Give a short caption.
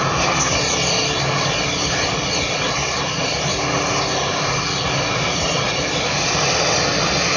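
Daimer Super Max 7000 steam pressure washer running and spraying: a steady, loud rushing hiss with a constant machine hum of several tones underneath.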